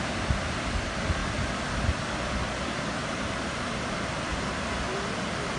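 Steady rushing hiss of a waterfall pouring over rocks into a pond, with a couple of low wind bumps on the microphone in the first two seconds.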